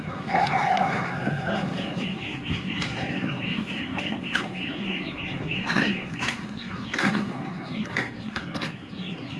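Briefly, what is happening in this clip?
Scattered knocks and clatter of clay bricks and a wire fan guard being handled on a concrete floor, over a steady low hum. Chickens cluck and call in the background.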